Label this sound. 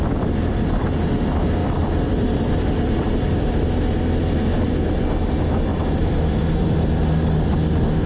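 ATV engine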